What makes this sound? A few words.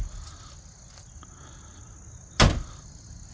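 car door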